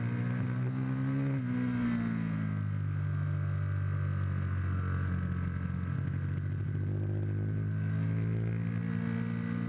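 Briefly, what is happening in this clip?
Aprilia RSV 1000 Factory's V-twin engine at track speed, heard from a camera mounted on the bike.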